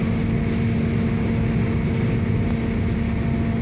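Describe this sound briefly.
Steady hum of a pallet roller-conveyor and strapping line running, a constant low machine tone over a noisy drone.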